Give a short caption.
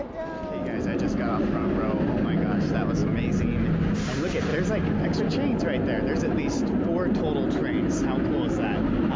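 Roller coaster riders screaming and whooping.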